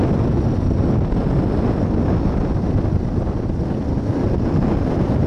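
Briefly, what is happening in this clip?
Suzuki DR650 single-cylinder dirt bike running steadily along a gravel road, mostly covered by wind buffeting the microphone.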